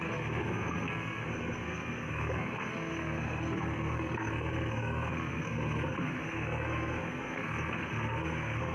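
Diesel engine of a JCB backhoe loader running and working, rising and falling in level as the backhoe arm shoves a large old oil-press log along the ground.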